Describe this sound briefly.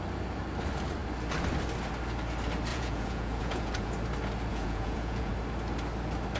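Cabin sound inside a 2002 MCI D4000 coach under way: its Detroit Diesel Series 60 diesel gives a steady low hum, with road noise and frequent short clicks and rattles from the interior.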